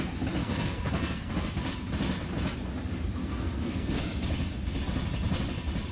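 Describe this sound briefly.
Freight train cars rolling past close by, their wheels clattering steadily over a railroad diamond crossing in a continuous clickety-clack, with a faint steady ringing tone.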